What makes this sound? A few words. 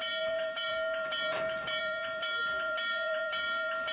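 steam whistle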